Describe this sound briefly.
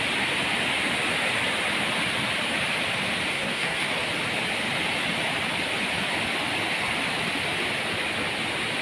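Waterfall and the shallow cascades below it pouring over rocks: a steady rush of water.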